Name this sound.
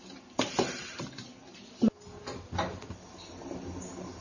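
dal masher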